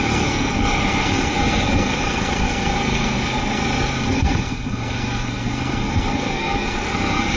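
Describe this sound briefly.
ATV engine running along a bumpy dirt trail, its pitch rising and falling with the throttle.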